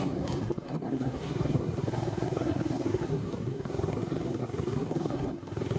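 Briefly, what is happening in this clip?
Motorcycle engine running steadily under way, with a steady engine note.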